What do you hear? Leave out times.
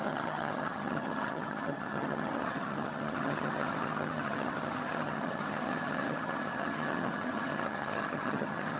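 Bell 206 JetRanger helicopter running on the ground: the turbine whine and the rotor wash come on steadily.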